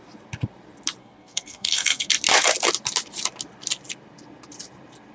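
Hands handling trading cards and a foil pack wrapper: a flurry of quick clicks and crinkles between about one and a half and three seconds in, with scattered faint clicks around it.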